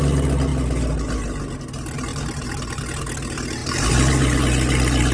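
A large engine running at a steady low pitch. It eases off in the middle and picks up again about four seconds in.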